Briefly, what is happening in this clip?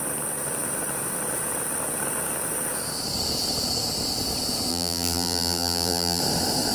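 Aster Gauge 1 live steam model of a DR class 03 locomotive raising steam: a steady hiss grows louder as the boiler pressure climbs.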